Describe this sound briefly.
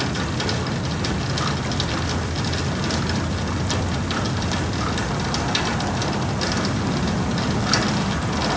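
Rain falling steadily, with close drops ticking on a nearby surface.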